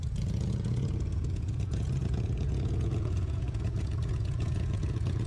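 A vehicle engine running steadily with a low, even hum.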